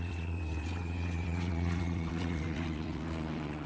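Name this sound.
propeller airplane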